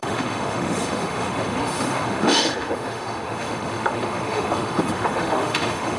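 Fishing boat's engine running steadily under a constant rhythmic clatter, with scattered small knocks from gear on deck and one louder sharp knock about two and a half seconds in.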